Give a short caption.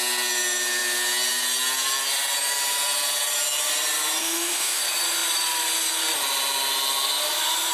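Handheld water-fed wet saw cutting a granite countertop slab: a steady high motor whine with overtones.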